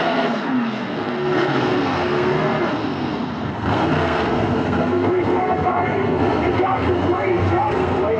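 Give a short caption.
A/Gas gasser drag-racing cars' engines revving on the strip.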